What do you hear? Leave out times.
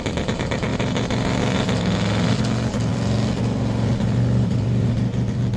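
Scania V8 diesel engine of a truck-pulling truck running flat out under full load as it drags the pulling sled, a loud, steady note.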